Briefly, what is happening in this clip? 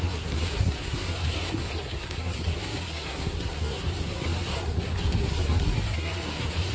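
Heavy rain drumming on a car's windshield and body, heard from inside the cabin over the steady low rumble of the car driving on wet road.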